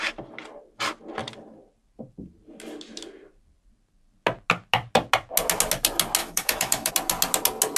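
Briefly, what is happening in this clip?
Small magnetic balls clicking and clattering as they are snapped together and handled by hand, in dense clusters of sharp clicks.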